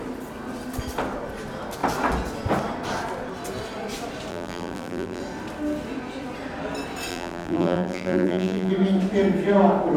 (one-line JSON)
{"title": "Lubiatowo, Wiktoria holiday resort - canteen", "date": "2015-08-16 16:21:00", "description": "at a resort canteen. lots of guests having late dinner/early supper. the place was rather busy. order number and dish name are announced through crappy pa system. the owner and the girl at the counter talk to a microphone which is attached to a wall with duck tape.", "latitude": "54.81", "longitude": "17.83", "altitude": "14", "timezone": "Europe/Warsaw"}